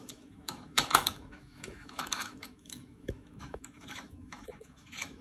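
Scattered light clicks and taps of fingers working a rusty nut on a bolt in a pit bike's aluminium fork clamp, with a small cluster about half a second in and another around the middle.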